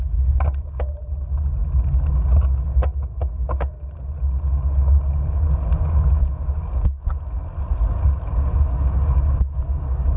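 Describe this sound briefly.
Wind buffeting a handlebar-mounted action camera's microphone on a moving bicycle, a heavy steady low rumble, with scattered sharp knocks and rattles as the bike rolls over cracks and bumps in the pavement.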